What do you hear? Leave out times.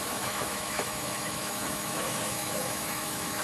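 Pressure washer running and spraying a water jet into an engine bay.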